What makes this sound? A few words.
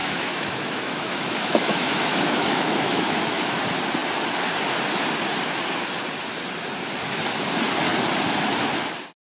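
ocean waves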